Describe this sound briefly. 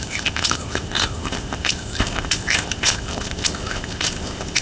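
Close-up chewing of chewy gaeseong juak (Korean fried honey-glazed rice-flour cake).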